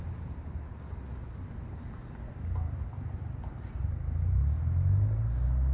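A motor vehicle engine on the street runs as a low rumble, then rises in pitch and gets louder about four seconds in as it speeds up.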